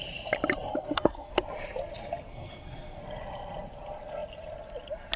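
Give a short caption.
Muffled water sloshing and gurgling heard through a submerged camera in shallow water.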